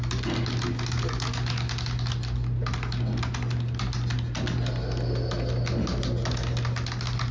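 Typing on a computer keyboard: rapid, irregular keystrokes with a brief pause about a third of the way in, over a steady low hum.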